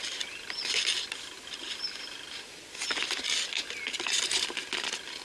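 Light rustling and small clicks of hands handling a small plastic toy figure and its paper collector's leaflet and packaging, sparse in the middle and busier in the second half, with one sharper click about three and a half seconds in.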